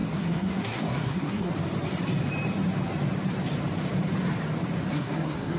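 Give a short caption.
Automatic spiral paper-tube production line running.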